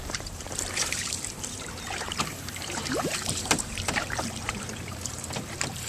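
Canoe paddles stroking through calm water: irregular small splashes, drips and trickles, with scattered light knocks against the hulls.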